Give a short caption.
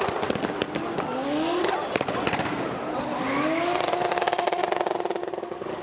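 Turbocharged Toyota 1JZ straight-six in a drifting BMW E36, revving hard over and over.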